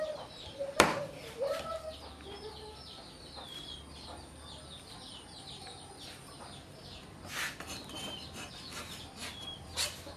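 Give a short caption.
Chickens clucking, with many short high chirps throughout.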